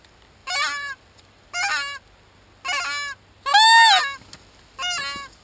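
Goose honks: five short, loud honks in an even rhythm about a second apart, the fourth the loudest.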